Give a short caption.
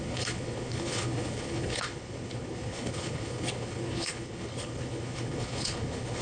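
Thin paper trivia cards being dealt one at a time onto a pile on a wooden tabletop.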